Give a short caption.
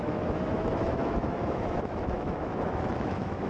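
2014 Yamaha R6's 600cc inline-four engine running at highway speed under heavy wind noise on the microphone.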